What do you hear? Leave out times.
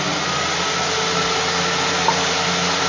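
Table saw running steadily, with a hum and a whine, its blade cutting a groove into the edge of a wooden board as the board is pushed through.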